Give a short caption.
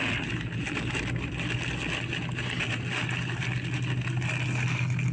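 Polythene mailer bag rustling and crinkling in the hands as it is handled and pulled open, in short irregular crackles. A steady low mechanical hum runs underneath.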